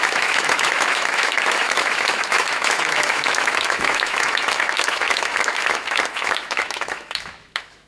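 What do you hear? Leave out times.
Audience applauding.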